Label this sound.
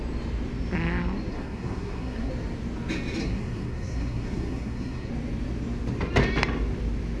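cat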